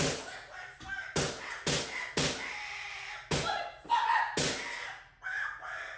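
A series of about seven loud slaps and thuds, spaced irregularly a few tenths of a second to about a second apart. Each hit echoes in a room, and a voice cries out between some of them.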